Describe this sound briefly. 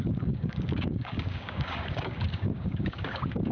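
Strong wind buffeting the microphone, rising and falling in gusts, over the wash of choppy sea water against an outrigger fishing boat.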